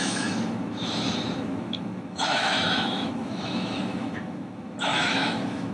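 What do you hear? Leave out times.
A man's forceful breathing, sharp exhalations and gasps in about five loud bursts, as he strains to hold flexed bodybuilding poses.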